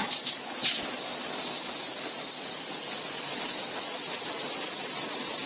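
Steady hiss of a running automatic bottle-filling line, with a short, louder hiss of air about a second in.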